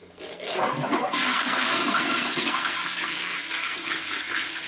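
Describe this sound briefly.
Toilet being flushed.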